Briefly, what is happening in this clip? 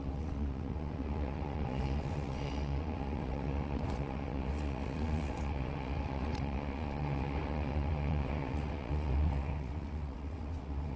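Train running on rails, a steady rumble of wheels and carriage throughout.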